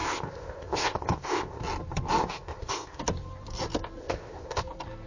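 A socket ratchet clicking in short runs as it backs out the small bolts holding the dashboard bezel, about two clicks a second.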